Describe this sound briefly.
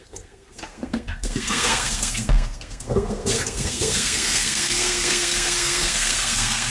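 Cold tap water running into a stainless steel bowl in a steel sink while hands swish and rub freshly boiled shiso buckwheat noodles, with a few knocks of metal bowl and colander. This is the rinse that washes off the starch and firms the noodles.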